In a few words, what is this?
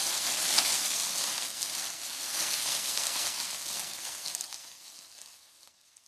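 ambient hiss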